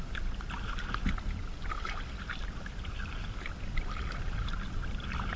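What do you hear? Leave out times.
Water lapping and splashing against a kayak's hull as it moves through choppy water, in a steady, uneven patter.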